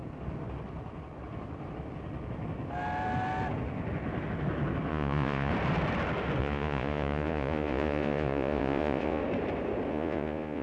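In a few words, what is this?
steam train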